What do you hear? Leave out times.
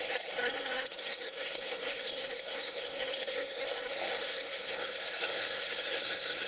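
Craftsman drill press running steadily under load as its twist bit cuts through steel plate, the motor's hum mixed with the hiss of the bit shearing off curled chips.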